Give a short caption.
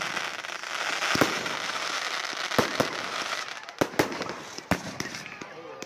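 Fireworks display: repeated sharp bangs of shells bursting all through.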